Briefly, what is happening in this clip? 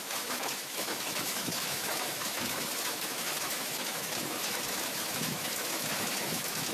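Hail and heavy rain drumming on a tin roof overhead: a dense, steady clatter of countless small impacts.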